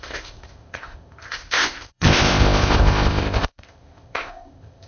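A loud, harsh burst of noise about a second and a half long, starting and stopping abruptly, in the middle of quiet kitchen handling clicks.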